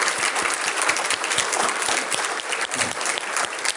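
A seated audience clapping in a steady round of applause.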